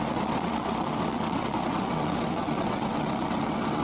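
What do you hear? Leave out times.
Small gas engine of a homemade motorised sled running at a steady speed as the sled travels over snow.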